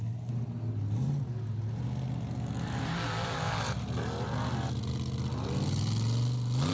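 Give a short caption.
Off-road race buggy engine running hard and revving up and down as the buggy climbs rocks and takes the course.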